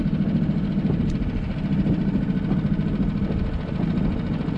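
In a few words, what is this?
outboard motor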